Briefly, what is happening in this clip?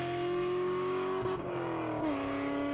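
Car engine running hard.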